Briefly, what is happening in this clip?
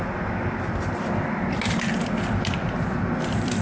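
Sharp little clicks and taps of needle-nose pliers and a plastic plug being pressed onto the receiver pins of a small RC crawler chassis.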